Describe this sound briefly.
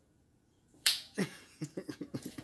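Bead-filled glue slime squeezed and kneaded by hand, giving a short crackle.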